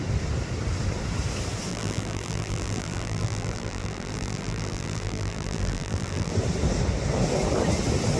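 Wind buffeting the microphone over the steady wash of sea surf breaking against rocks.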